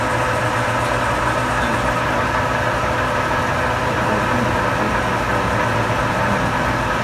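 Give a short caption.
Milltronics ML15 CNC lathe running under power, a steady mechanical hum.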